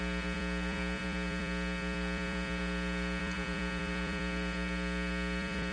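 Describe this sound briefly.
Steady electrical mains hum with many evenly spaced overtones, unchanging throughout.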